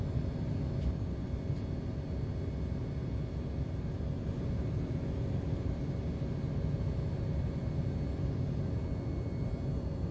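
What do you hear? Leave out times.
Steady cabin rumble of an Embraer 190 climbing after takeoff, its CF34 turbofans running, with a faint steady hum over the low roar.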